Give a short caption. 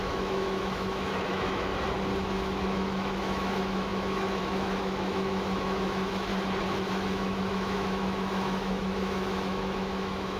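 Running sound of a Seibu 2000 series electric train, an armature-chopper-controlled commuter set: continuous rumble with a steady motor and chopper hum.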